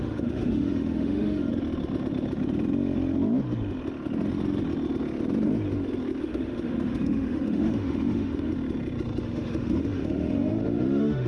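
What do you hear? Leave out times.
Off-road dirt bike engine being ridden hard, its pitch repeatedly rising and falling as the throttle opens and closes. In the later part it comes in short on-off throttle blips.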